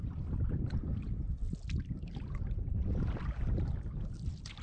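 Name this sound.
canoe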